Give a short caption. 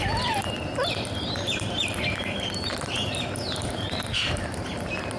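Flock of rose-ringed parakeets feeding at close range.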